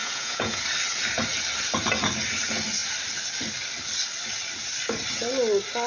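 Sliced tomatoes and onions sizzling in hot oil in a metal pot, with a steady hiss, while a spoon stirs and knocks against the pot at irregular intervals.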